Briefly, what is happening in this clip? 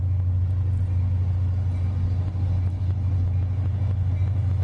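EMD GP20 diesel locomotives approaching, their engines a deep steady rumble that grows steadily louder as the train nears.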